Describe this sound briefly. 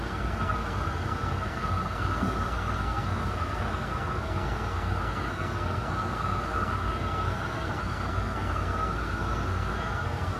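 Honolulu Skyline metro train running at steady speed, heard from inside the car: a low rumble of wheels on the track with a steady whine held throughout.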